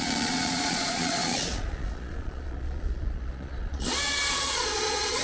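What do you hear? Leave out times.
Pneumatic drill boring into the steel body panel of a Toyota HiAce van: a low rumble.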